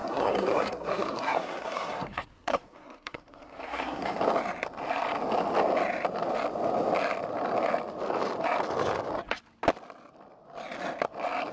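Skateboard wheels rolling on rough pavement, broken twice by a short lull with a loud, sharp clack of the board, about three seconds in and about ten seconds in, as kickflips are tried.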